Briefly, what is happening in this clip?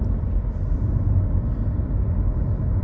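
Steady low rumble of a car's engine and tyres on the road, heard from inside the moving car's cabin.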